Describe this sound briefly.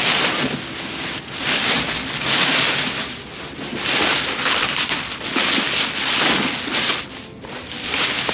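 A bag being rummaged through.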